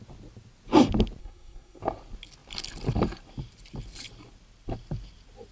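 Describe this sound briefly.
Irregular short crunches and rustles of dry heather and grass as a player moves through the undergrowth carrying a bow with a camera mounted on it, mixed with handling knocks on the bow.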